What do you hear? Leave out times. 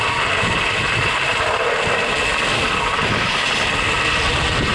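KTM SX-E 3 electric minibike ridden over a dirt trail: a faint steady high electric-motor whine under wind buffeting on the microphone, with frequent knocks and rattles as the bike goes over rough ground.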